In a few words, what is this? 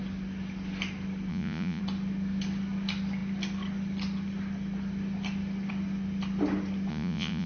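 room hum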